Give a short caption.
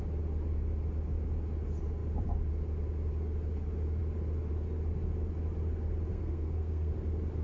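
Steady low rumble of a car driving at highway speed, road and engine noise with small jumps in level a few times.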